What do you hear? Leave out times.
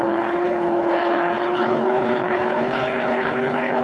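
A racing boat's engine running hard at high revs, one steady pitched note.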